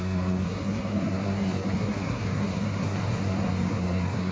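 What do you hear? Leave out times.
Rice combine harvester running steadily, its engine a low, even drone that holds one speed throughout.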